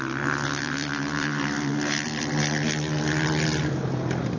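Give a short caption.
Off-road racing motorcycles' engines running and revving on a sand course, the pitch rising and falling as the bikes accelerate and ease off.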